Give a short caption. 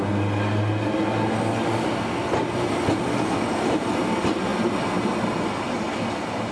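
Chichibu Railway Deki 201, an ED-type electric locomotive, moving slowly at close range.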